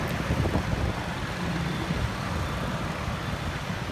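Steady low rumble of motor vehicles running.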